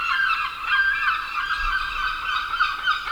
At 2am the gulls take over, robbing waste bins and combing every inch for food scraps left by holidaymakers of the day.
I realised too late that my fur covered lavaliers might look like a tasty treat to a hungry gull but luckily they survived.
Watch out for the volume peaks if you are listening with headphones.
England, United Kingdom, 13 July 2021, 02:00